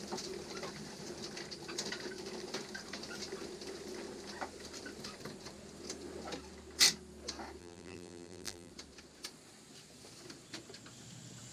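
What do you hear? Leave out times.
Race car's engine heard from inside the cabin.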